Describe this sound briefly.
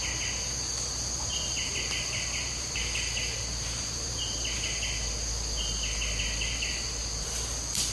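Insects calling in woodland: a steady high-pitched drone throughout, with another insect's buzz switching on and off in short blocks for stretches. A few sharp crackles stand out.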